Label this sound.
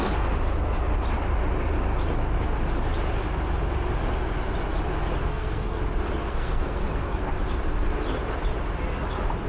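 ambience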